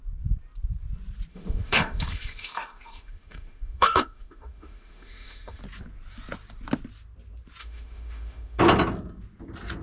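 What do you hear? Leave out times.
Stainless-steel pots, lids and bowls being handled: irregular knocks and clinks.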